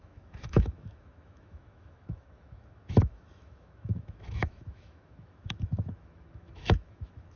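A series of sharp knocks at an uneven pace: four loud strikes a second and a half to two and a half seconds apart, with softer knocks in between.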